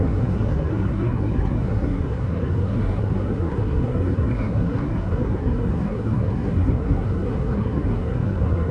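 Steady cabin noise of a jet airliner descending towards landing: engine rumble and rushing air heard from a window seat, with a steady hum running through it.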